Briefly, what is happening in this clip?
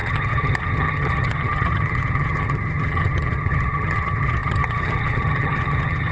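Steady wind rumble on the microphone of a camera on a moving road bicycle, with a faint steady hum above it.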